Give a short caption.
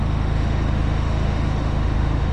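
Mini skid steer's engine running steadily as the grapple lifts and loads logs.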